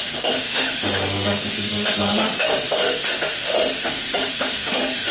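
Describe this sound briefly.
Metal spoon stirring and scraping rice and meat in a stainless steel pot, with many sharp clinks against the pot's sides over a steady light sizzle.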